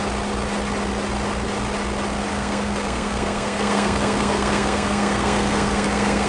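Steady drone of plant machinery around a waste-pyrolysis distillator, with a constant low hum; it gets slightly louder about three and a half seconds in.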